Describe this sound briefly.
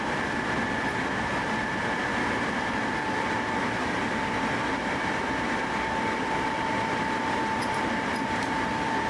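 Hankyu 8000 series electric train running at speed: a steady rumble of wheels on rail with a steady whine from its Toshiba GTO inverter-drive traction motors, holding one pitch throughout.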